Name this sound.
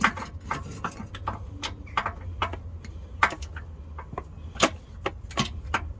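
socket wrench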